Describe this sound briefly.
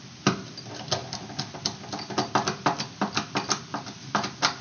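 Small screwdriver driving the mounting screws of a Glock MOS optic adapter plate into a pistol slide, making faint, light clicks.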